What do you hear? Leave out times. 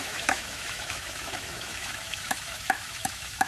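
Kitchen knives scraping slime and skin off large catfish on a split-bamboo slat table.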